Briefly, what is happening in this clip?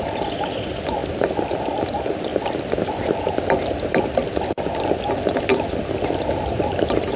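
Steady outdoor ambience of water dripping and pattering, with many small scattered ticks over a dense low background.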